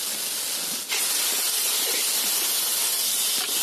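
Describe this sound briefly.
Pieces of goat liver and lung sizzling in hot groundnut oil and spices in a large iron wok.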